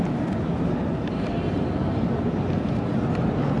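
Steady low rumbling background noise with a few faint clicks, and no speech.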